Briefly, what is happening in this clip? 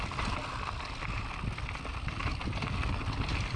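Mountain bike ridden downhill on a dirt singletrack, heard from a camera on the rider: steady wind rumble on the microphone, with tyre noise and frequent rattles and knocks from the bike over bumps.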